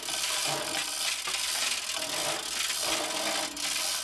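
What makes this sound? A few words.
chain hoist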